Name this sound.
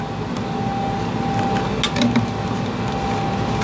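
sling swivel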